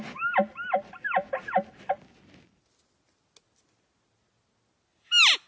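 Elk cow calls: a quick string of short, chirping mews, about three a second, that stops a little over one and a half seconds in; after a pause, one high mew slides steeply down in pitch near the end.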